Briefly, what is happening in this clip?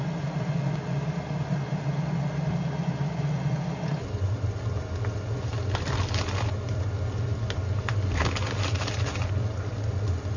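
A pot simmering on an induction cooktop, with a steady low hum and a few light clinks of utensils. The background changes abruptly several times.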